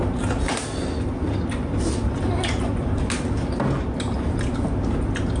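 Light clicks and knocks of dishes and utensils during a meal, over a steady low hum, with two sharper knocks, one about a second in and one near the four-second mark.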